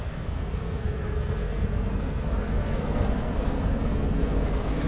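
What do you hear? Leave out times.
Class 37 diesel locomotive's English Electric V12 engine running with a deep, throbbing rumble, growing louder as the train approaches.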